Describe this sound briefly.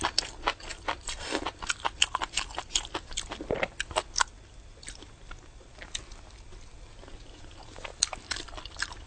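Close-miked eating: chewing and biting of skewered meat in spicy sauce, with many small wet mouth clicks.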